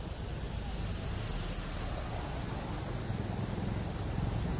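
Motorbikes and an autorickshaw driving through a flooded street: engines running over a steady low rumble, with water swishing and splashing under their wheels.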